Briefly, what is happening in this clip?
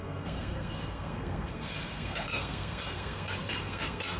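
Metal okonomiyaki spatulas scraping and clinking on a steel teppan griddle as an okonomiyaki is flipped.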